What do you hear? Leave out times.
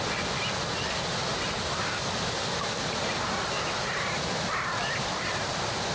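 Outdoor ambience at the water's edge: a steady hiss of wind and background noise, with small birds chirping now and then.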